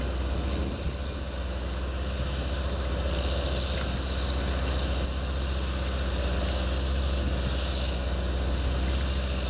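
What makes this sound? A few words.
tractor engine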